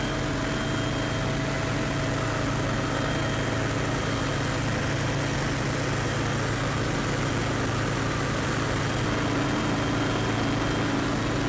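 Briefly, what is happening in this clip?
Loud, steady aircraft engine noise heard from on board, a deep hum with a thin high whine above it.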